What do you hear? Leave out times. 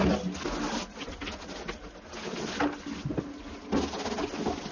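Water from a shower hose running and splashing into a plastic pet carrier as it is rinsed and scrubbed by hand, with irregular knocks and rattles from the plastic shell and its metal grille door.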